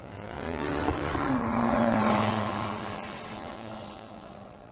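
Car engine revving hard as the car powers away through deep snow: the revs climb for about a second and a half, then hold nearly steady over the rush of snow and spinning tyres. It is loudest about two seconds in, then fades as the car pulls away.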